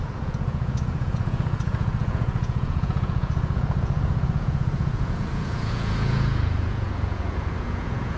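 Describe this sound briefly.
Street traffic: a steady low rumble of engines, with vehicles passing close by several times.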